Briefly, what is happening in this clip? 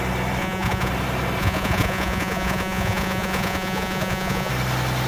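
Big diesel truck engine running steadily close by with a deep drone.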